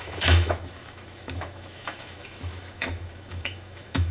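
A few scattered clicks and knocks of craft-kit pieces being handled and set down on a wooden tabletop, the sharpest about half a second in and fainter ones spaced through the rest.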